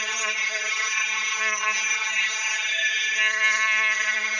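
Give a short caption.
Faraday 6120 electromechanical fire alarm horn strobe sounding a steady, unbroken horn tone. The panel is in alarm with its signals set to continuous rather than a coded or march-time pattern.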